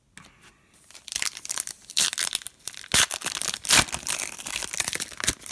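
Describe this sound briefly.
A foil trading-card pack being torn open, its wrapper crinkling and tearing in a rapid run of crackles.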